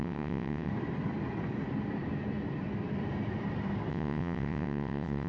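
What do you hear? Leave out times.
Freight cars (tank cars, covered hoppers and gondolas) rolling past, a loud steady rumble of steel wheels on rail with a faint steady ringing tone above it.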